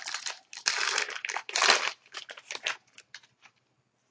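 Wrapper of an Upper Deck SPx hockey card pack crinkling as it is opened by hand, in several irregular crackling bursts over about three seconds, loudest about two seconds in.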